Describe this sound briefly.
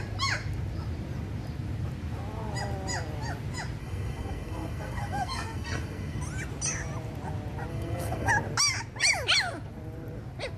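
Young puppies whimpering and squeaking in short high-pitched cries on and off.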